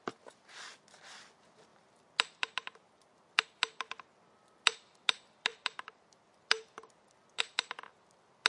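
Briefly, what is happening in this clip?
Hammer tapping on metal in about seven short bursts of quick blows, each blow with a brief metallic ring. Soft rubbing swishes come before and after the hammering.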